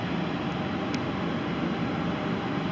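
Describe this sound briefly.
1981 Buick Regal's carbureted engine idling steadily on fast idle from a cold start after three months of storage, heard from inside the cabin.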